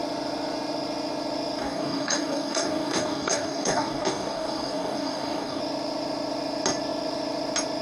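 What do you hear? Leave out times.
Hammer striking a rusted steel John Deere hitch ball mount.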